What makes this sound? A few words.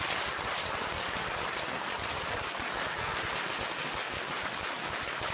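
firecracker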